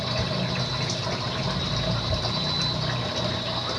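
A steady rushing noise with a low hum under it, unbroken throughout.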